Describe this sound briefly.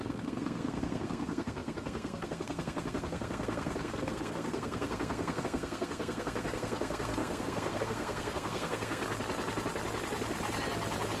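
Bell UH-1 Huey helicopter hovering and flying low and close, its two-blade main rotor beating out a steady, rapid thudding over the engine.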